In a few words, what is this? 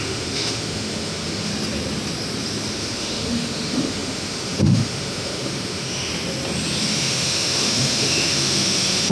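background noise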